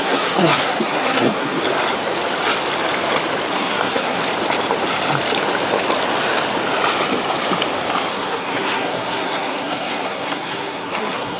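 Feet wading through ankle-deep shallow seawater: a steady sloshing and splashing of water around the legs, with small splashes scattered through it.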